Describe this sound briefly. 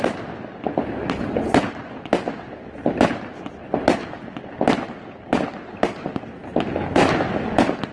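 Fireworks display.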